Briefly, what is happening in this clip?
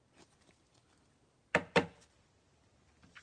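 Cardboard trading-card hanger boxes being handled and set down on a tabletop.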